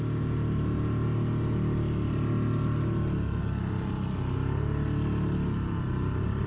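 Tiller-steered outboard motor running steadily under way, pushing a small open boat along. A steady rushing noise of water and wind sits over the engine's hum.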